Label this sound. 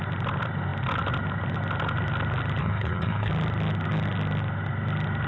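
motorcycle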